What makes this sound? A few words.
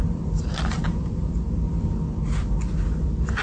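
clay handling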